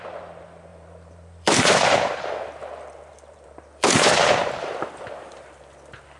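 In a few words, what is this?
rifle gunshot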